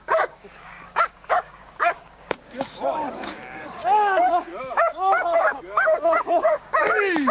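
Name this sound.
dog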